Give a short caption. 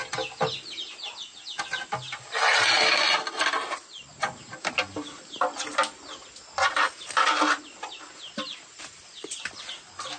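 Chickens clucking and calling.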